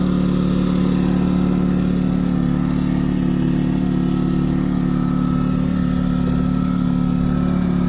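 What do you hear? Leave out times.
Boat engine running at a steady speed, a loud even drone with no change in pitch.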